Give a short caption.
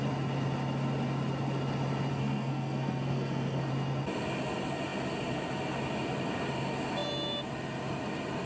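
Steady drone of an LC-130H Hercules' four turboprop engines and propellers, heard from inside the flight deck in flight.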